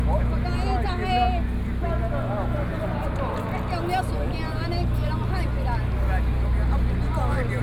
government dispatched police to deal with students, Protest, University students gathered to protest the government, Occupied Executive Yuan
Riot police in violent protests expelled students, All people with a strong jet of water rushed, Riot police used tear gas to attack people and students
Binaural recordings